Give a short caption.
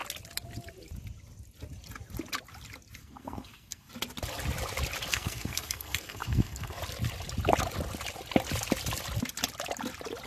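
Muddy water splashing and trickling as fish thrash and slide around a shallow pit below a row of pipe mouths, with water dribbling from the pipes.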